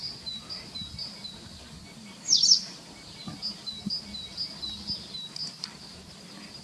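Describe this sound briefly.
White wagtail twittering.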